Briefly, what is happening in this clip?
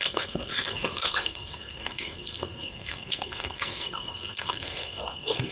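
Close-miked chewing and crunching as two people eat smoked duck and other dishes by hand.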